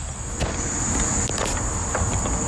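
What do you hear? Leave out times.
Insects trilling steadily at a high pitch.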